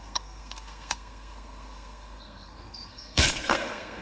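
A few faint clicks near the start, then about three and a half seconds in a sharp shot from a Daystate Huntsman Revere PCP air rifle, followed a fraction of a second later by a second crack and a short fading tail.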